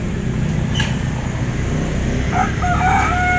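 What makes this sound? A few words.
rooster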